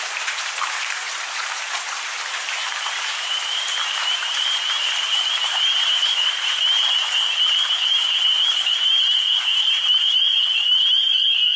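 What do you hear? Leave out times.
Steady rain falling, an even hiss dotted with small drop clicks.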